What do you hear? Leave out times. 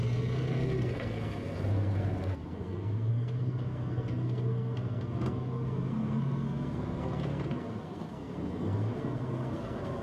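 Amphibious Assault Vehicle's diesel engine running with a low drone as the tracked vehicle drives up out of the water.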